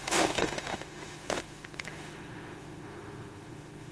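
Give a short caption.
Footsteps crunching on loose rock and scree.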